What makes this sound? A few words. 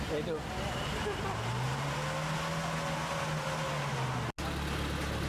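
car engine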